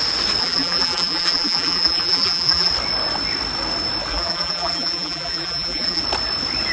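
Shallow forest stream trickling steadily over rocks, with a thin, steady high-pitched whine above it.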